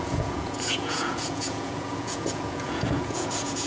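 Felt-tip marker hatching on paper: a run of quick scratchy strokes about a second in and another run near the end, with a soft knock on the table between them.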